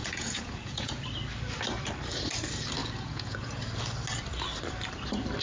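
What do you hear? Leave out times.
Chopsticks and metal spoons clicking and clinking against ceramic plates and bowls as several people eat: irregular light clicks over a low steady hum.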